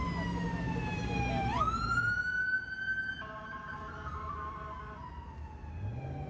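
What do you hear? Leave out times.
Emergency vehicle siren wailing.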